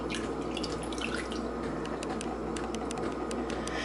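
Chicken broth being poured from a plastic measuring cup into a crock pot of chicken, heard faintly as a soft trickle with small scattered drips and splashes.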